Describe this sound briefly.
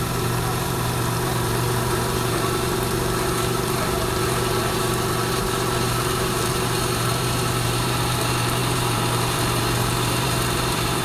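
Electric rotisserie motor humming steadily as it turns the spit.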